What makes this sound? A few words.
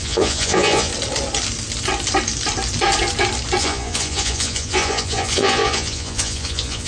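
frying pan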